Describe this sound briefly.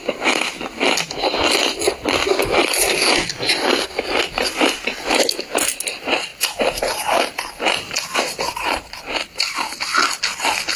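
Lumps of freezer frost being bitten and chewed close to a clip-on microphone: a continuous run of rapid, crisp crunches.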